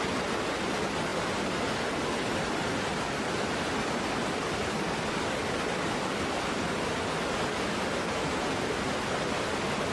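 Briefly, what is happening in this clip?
Small waterfall pouring into a rocky pool.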